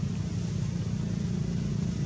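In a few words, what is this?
traffic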